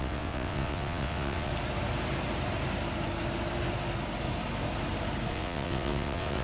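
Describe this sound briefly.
Heavily loaded diesel truck climbing a dirt slope in low gear, its engine running steadily under heavy load.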